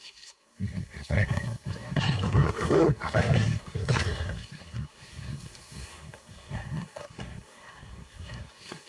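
Lion roaring: a deep, loud run of calls starting over half a second in, trailing off into a series of shorter, weaker grunts.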